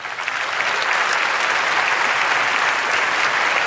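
Large audience applauding, swelling up over the first second and then holding steady as a dense patter of claps.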